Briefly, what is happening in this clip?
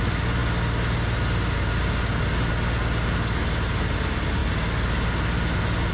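Vintage Scorpion snowmobile's two-stroke engine running steadily at low speed as the sled travels, its pitch rising and falling slightly.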